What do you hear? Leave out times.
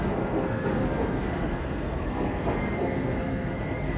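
A steady, loud rumbling noise, with a few faint held tones over it.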